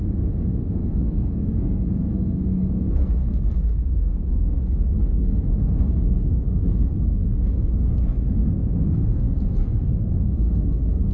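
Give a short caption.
Jet airliner landing, heard from inside the cabin over the wing: a steady rumble of engines and airflow on final approach.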